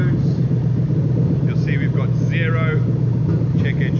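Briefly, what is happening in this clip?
Lexus 3UZ-FE V8 idling steadily at about 900 rpm, still warming up.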